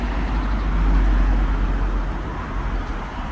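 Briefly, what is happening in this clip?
Street ambience of road traffic: a steady hum of cars on a nearby road with a low rumble.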